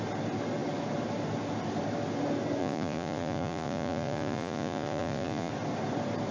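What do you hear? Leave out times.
2010 Scania K270 city bus heard from inside the cabin while cruising at motorway speed: a steady hum of engine and drivetrain over tyre and road noise, with a few faint steady whining tones.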